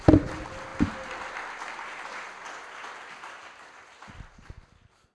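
Audience applauding at the end of a talk, the clapping fading and cutting off about five seconds in. A couple of low thumps sound in the first second.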